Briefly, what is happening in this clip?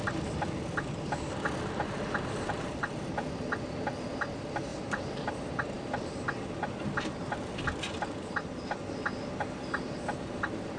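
Cab noise of a Scania R500 semi truck on the move, its V8 engine running under a steady road rumble that eases off gradually.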